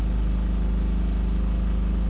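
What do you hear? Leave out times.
A small sailboat's motor running steadily at an even speed as the boat motors along under power.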